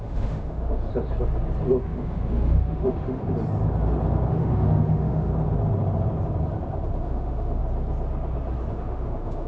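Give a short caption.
Nishitetsu city bus diesel engine heard from inside the cabin.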